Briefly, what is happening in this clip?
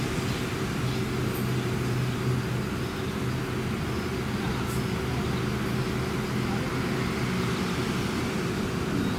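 Steady low machine hum with a constant drone and faint background noise.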